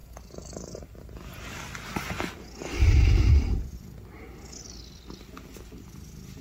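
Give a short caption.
Himalayan Persian cat purring steadily and softly.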